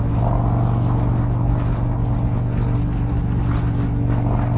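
Harley-Davidson Dyna Street Bob's V-twin engine running at a steady highway cruise, its pitch holding level.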